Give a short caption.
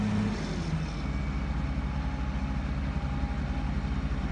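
Heavy diesel engines of a farm tractor and a tracked excavator idling with a steady low hum.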